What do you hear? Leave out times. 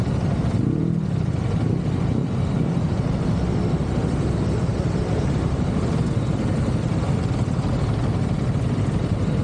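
CFMoto 650NK motorcycle's parallel-twin engine running steadily as the bike is ridden.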